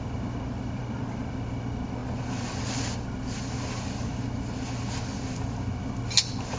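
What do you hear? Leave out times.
Steady low hum of room noise.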